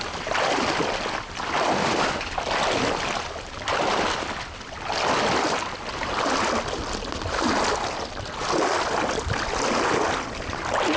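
Wading through flooded woods in waders: water sloshing and swishing with each stride, about once a second, in a steady walking rhythm that eases off near the end.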